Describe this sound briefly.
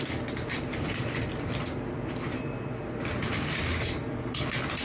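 Wooden toy trains pushed by hand along wooden track: a rolling rumble of wooden wheels that swells and fades several times, with many sharp clicks and clacks of the small wooden cars.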